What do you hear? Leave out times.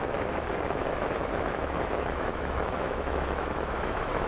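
Torrential rain falling on wet pavement and road, a steady dense hiss.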